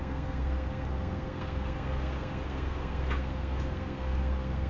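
Steady low background hum that swells and fades about once a second, with a constant mid-pitched tone over it and a few faint clicks near the middle.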